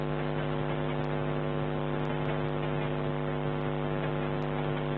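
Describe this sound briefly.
Steady electrical mains hum in a security camera's audio: a low buzz with many evenly spaced overtones.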